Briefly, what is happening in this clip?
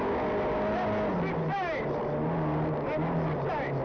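Fiat 126p rally car's air-cooled two-cylinder engine heard from inside the car under hard driving on a gravel stage, its revs rising and falling with gear changes.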